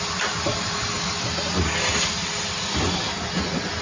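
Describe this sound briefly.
Vacuum cleaner running steadily, sucking lint and debris out of the inside of an opened tumble dryer, with frequent clatters and knocks as the nozzle and debris hit the cabinet.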